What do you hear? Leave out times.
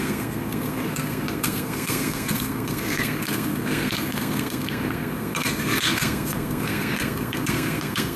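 Hand tools and loose parts clinking and knocking against the plastic housing and metal engine parts of a Stihl MS462 chainsaw being taken apart: scattered clicks and clacks.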